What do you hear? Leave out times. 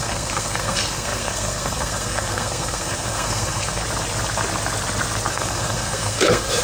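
Beef pieces simmering and bubbling steadily in their own juices in a pan on the stove.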